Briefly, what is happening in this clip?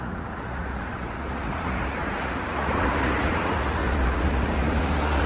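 Red double-decker bus driving along a street.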